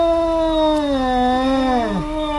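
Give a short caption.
Two domestic cats yowling at each other in a face-off.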